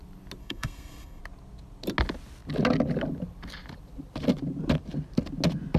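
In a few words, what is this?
handling noise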